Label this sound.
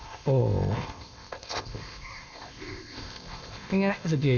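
speech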